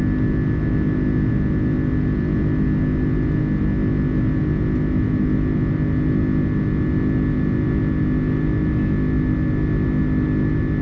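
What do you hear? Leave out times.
Airliner's twin turbofan engines at climb power, heard from inside the cabin: a steady low drone with a high whine held on one pitch.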